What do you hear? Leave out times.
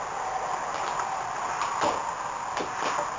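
Thin plastic packaging crinkling and rustling as it is pulled off a plastic vacuum sealer.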